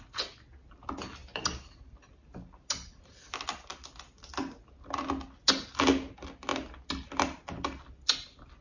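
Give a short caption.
Close-up crunching and cracking of braised crab shell being bitten and chewed, in irregular clusters of sharp crackles.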